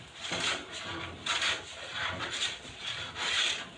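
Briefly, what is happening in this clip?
Hand plane shaving the edge of a wooden flush door.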